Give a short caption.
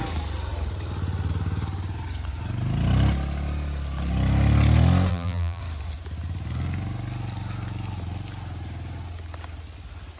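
Motorcycle engine revving in bursts under load on a slippery off-road trail.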